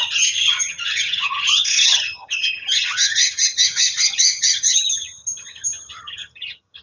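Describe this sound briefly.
A mixed aviary of cockatiels, lovebirds, mynas and other small cage birds calling all at once: overlapping chirps, trills, whistles and squawks.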